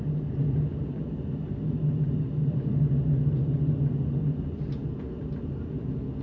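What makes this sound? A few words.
train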